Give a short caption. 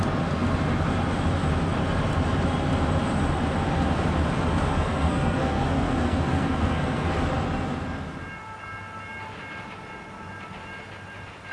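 Diesel-hauled freight train passing, its locomotives and rolling cars giving a steady loud rumble.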